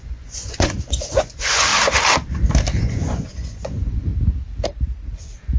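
Hands handling a VHS cassette and its cardboard sleeve: scattered light clicks and taps, with a rustling scrape about one and a half seconds in.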